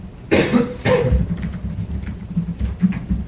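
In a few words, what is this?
cough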